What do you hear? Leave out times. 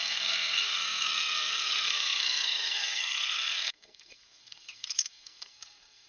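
Angle grinder with a wire cup brush scrubbing a fresh weld on a steel tube.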